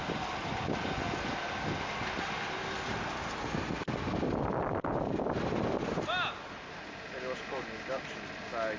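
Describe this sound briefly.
Low-loader lorry's diesel engine running while it moves a railway carriage.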